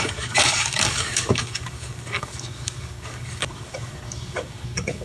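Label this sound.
wire handling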